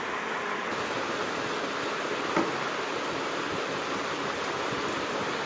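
Steady rushing background noise with two short, soft thuds, about two and a half seconds in and again near the end, as marinated chicken drumsticks are laid by hand into a plastic tray.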